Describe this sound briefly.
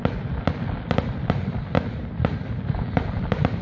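Aerial fireworks display.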